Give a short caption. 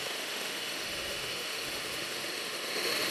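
Electric mixer running steadily, whipping egg whites.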